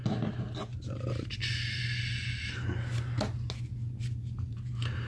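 A stack of trading cards being handled and shuffled through: small clicks and a brief rustling scrape of card stock, over a steady low hum.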